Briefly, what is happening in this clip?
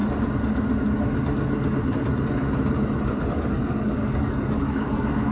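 Tobu 6050 series electric train running at speed, heard from inside the front car.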